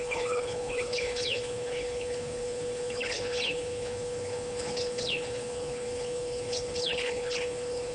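A bird calling with short, sharp whistles that sweep quickly downward in pitch, often two in quick succession, repeated every second or two. A steady low hum runs underneath.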